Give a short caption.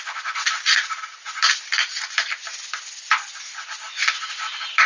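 Hand work at a bench: a snap-off utility knife scoring and scraping along tape-lined plastic strips on a cutting mat, with many small clicks, taps and rustles as the strips and tape are handled.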